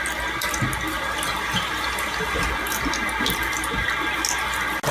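Water running from a bathroom faucet into a sink, a steady hiss with small splashes and drips as a cat paws at the stream; it cuts off suddenly about five seconds in.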